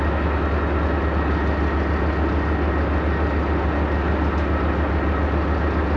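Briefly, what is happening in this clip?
Heavy armoured-vehicle diesel engine idling steadily, with a deep, even rumble that does not rise or fall.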